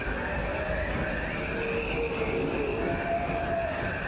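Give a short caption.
The C.K. Holliday, a 4-4-0 steam locomotive, and its tender running along the track, heard from the tender: a steady rumble with a constant high squeal.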